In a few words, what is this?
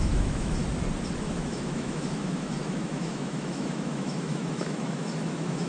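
insect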